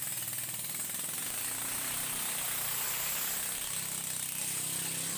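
An 18 hp Ducar engine on a small racing boat running loud at full throttle as the boat speeds past, with the hiss of its spray.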